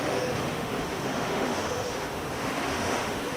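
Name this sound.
sea waves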